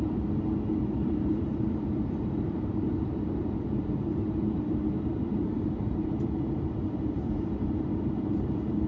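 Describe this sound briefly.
Steady cabin drone of a Boeing 737-9 Max with its CFM LEAP-1B engines running: an even rush of noise with a low, constant two-note hum.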